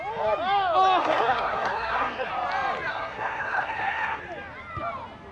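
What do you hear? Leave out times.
A soccer ball kicked with a single thud.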